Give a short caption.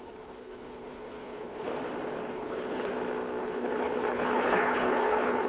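A man's short shout.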